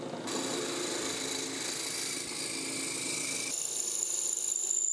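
Drill press running as its bit bores a starter hole into a purpleheart wood blank. About four seconds in the sound changes to a thinner, high steady whine, which stops abruptly near the end.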